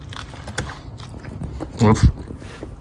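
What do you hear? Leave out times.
A person chewing and biting into a soft flour-tortilla taco of ground beef, lettuce and tomato close to the microphone: soft wet clicks and small crunches throughout.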